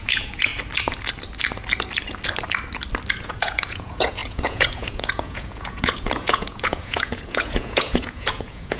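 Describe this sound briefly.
Wet mouth sounds of fingers being sucked and licked right at the microphone: a dense, irregular run of smacks, clicks and pops.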